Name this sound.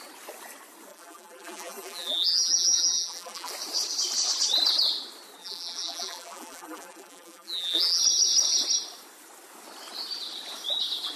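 songbird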